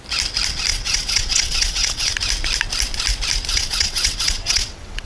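Airsoft AK-74 rifle firing one long sustained burst of sharp, regular clacks, about five a second, over a steady high whine, starting just under half a second in and stopping abruptly about four and a half seconds later.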